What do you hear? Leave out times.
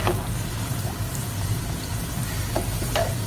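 Hollowed potato halves deep-frying in hot oil in a pan: a steady sizzle with scattered sharp clicks and pops.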